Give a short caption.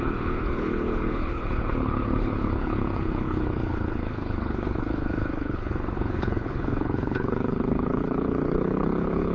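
Yamaha Ténéré 700's parallel-twin engine running under way. Its revs climb in long rising sweeps and drop back sharply several times, over a steady low rumble of riding.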